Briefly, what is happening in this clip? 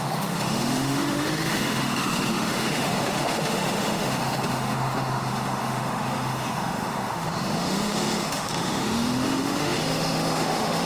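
Small youth quad bike's engine heard across a dirt track, revving up and easing off several times as it is ridden, its pitch rising and falling with each throttle change.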